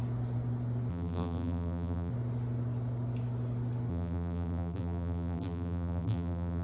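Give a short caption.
A steady low hum, with faint scattered small clicks and crackles as crispy fried chicken tenders are torn apart by hand.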